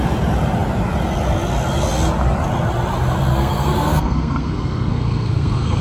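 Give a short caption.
Road traffic: a steady rush of passing car tyres and engines.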